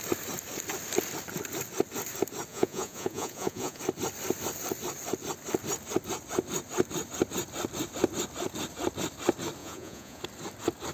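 Silky Gomboy Curve folding pull saw cutting through a fallen log, rasping back and forth in steady, even strokes at about three a second.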